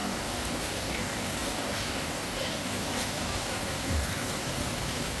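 Steady rain falling, an even hiss with scattered faint ticks. There is a short low thump about four seconds in.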